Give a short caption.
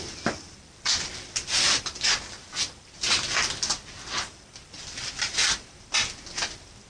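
Irregular soft scuffs, crunches and rustles from footsteps on a littered floor and the camera being handled, with no steady sound underneath.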